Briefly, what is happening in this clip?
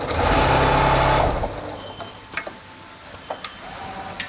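Richpeace CNC sewing machine stitching at speed, a loud steady run with a brief break.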